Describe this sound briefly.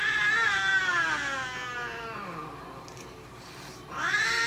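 A long-haired mixed-breed cat yowling while held down for a claw trim. There are two long drawn-out cries.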